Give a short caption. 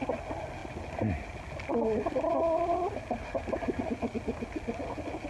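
Chickens clucking in quick runs of short clucks.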